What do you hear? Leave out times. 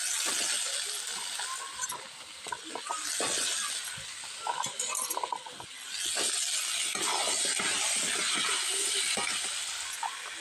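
Diced potatoes and carrots sizzling in hot oil and masala in a metal kadhai, with a metal spatula scraping and clinking against the pan as they are stirred. The sizzle swells and fades in waves, with frequent sharp clicks of the spatula.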